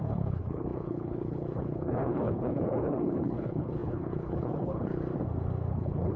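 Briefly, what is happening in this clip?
Motorcycle engine pulling up to a steady cruise on the move.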